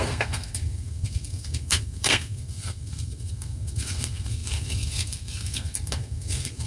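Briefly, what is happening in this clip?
Wood campfire crackling, with scattered sharp pops from sappy wood.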